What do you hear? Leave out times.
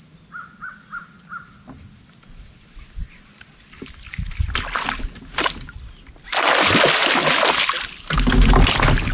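Outdoor lake ambience heard from a kayak.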